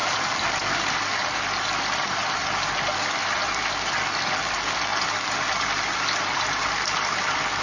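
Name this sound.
water spray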